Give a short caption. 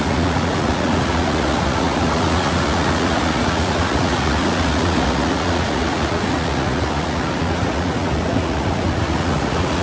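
Heavy surf breaking, with strong wind buffeting the microphone: a steady, dense rushing noise with no let-up.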